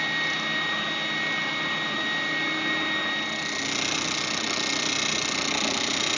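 Triton oscillating spindle sander running steadily with a whine; about three and a half seconds in, a louder hiss joins it.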